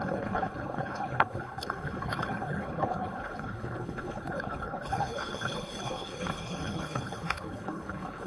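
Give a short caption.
Scuba diver breathing through a regulator underwater.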